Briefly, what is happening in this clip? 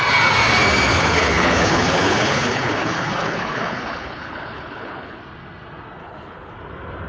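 F-35A Lightning II's F135 jet engine as the fighter flies past.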